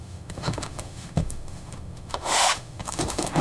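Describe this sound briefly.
Plastic wrap being torn and rubbed off a cardboard trading card box.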